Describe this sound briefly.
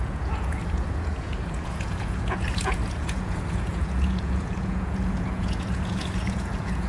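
Juvenile mute swans feeding on floating dandelion greens: bills dabbling in the water and pulling at the leaves, with many scattered small clicks and splashes and a few brief high squeaks, over a steady low background hum.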